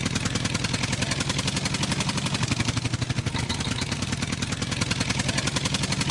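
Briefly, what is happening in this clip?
An engine running steadily at idle, with rapid, even firing pulses.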